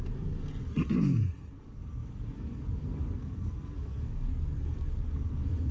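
Steady low rumble, like wind on the microphone or passing traffic. About a second in, a short vocal sound from a man falls in pitch.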